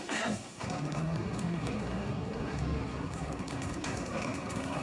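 A few quick footsteps, then the steady low hum of an electric motor raising a fire station's sectional bay door.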